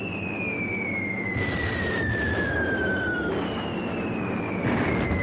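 Falling-bomb whistles: a high whistle drops steadily in pitch and breaks off a little under three and a half seconds in, as a second one begins and falls again. Underneath is a low rumble, with a blast about four and a half seconds in.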